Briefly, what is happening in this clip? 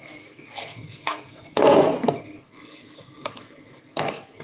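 Cardboard and paper packaging being handled: a product box slid out of its outer packaging and opened.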